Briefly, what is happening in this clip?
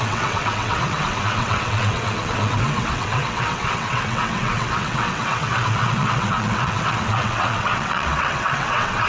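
Model railway locomotives running on the layout: a steady low motor hum with the running noise of wheels on track.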